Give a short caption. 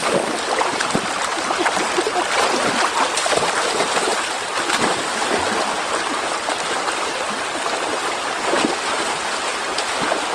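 Shallow stream running over rocks.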